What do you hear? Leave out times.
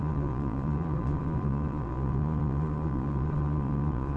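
Jet airliner engines running steadily, heard from inside the passenger cabin: a constant low hum with fainter steady tones above it over a wash of noise.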